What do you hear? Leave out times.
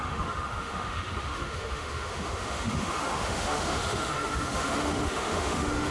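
Bicycle rolling along a concrete promenade: a steady rumble of tyres and wind on the microphone, with a faint steady high whine running through it.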